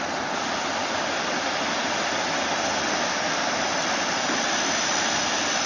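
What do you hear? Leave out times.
Steady rush of a small waterfall pouring over rocks into a stream, an even hiss that swells a little now and then.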